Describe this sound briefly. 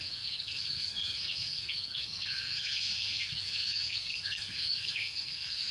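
A large flock of birds in bare treetops, many calling and singing at once in a dense, continuous chorus of chirps.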